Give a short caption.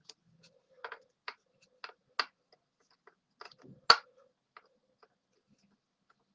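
Screwdriver working at the small screw that holds a 1:32 plastic-and-metal Tumbler Batmobile model to its box base.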